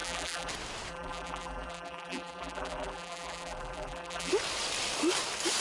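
Leaves and brush rustling as someone moves through dense undergrowth, louder near the end, with a few faint short rising squeaks in the last couple of seconds.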